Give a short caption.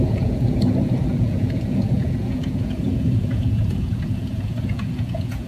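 Thunder rumbling and slowly dying away, with a few scattered raindrop ticks.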